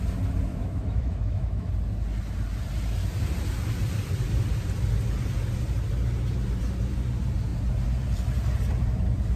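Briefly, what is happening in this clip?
Steady low rumble of a moving vehicle heard from inside the cabin: engine and tyre road noise, with a few faint clicks.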